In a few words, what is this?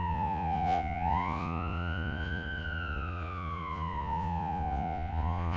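siren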